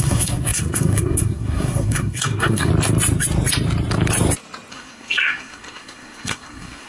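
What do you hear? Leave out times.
Tabby cat purring with a steady low rumble while it gnaws a person's finger, its chewing giving many sharp clicks.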